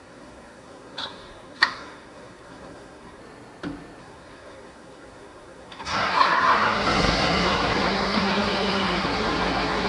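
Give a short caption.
A few knocks.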